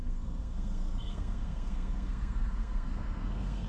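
Steady low rumble of a 2023 Daihatsu Xenia's engine and road noise, heard inside the cabin as the car moves off. A short high beep sounds about a second in.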